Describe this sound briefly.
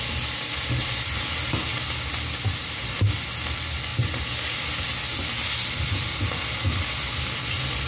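Food sizzling steadily in a stainless steel frying pan.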